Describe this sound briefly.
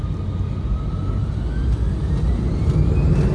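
Embraer E175's twin turbofan engines heard inside the cabin: a steady hum while taxiing.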